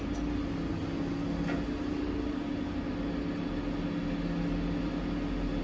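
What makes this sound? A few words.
truck crane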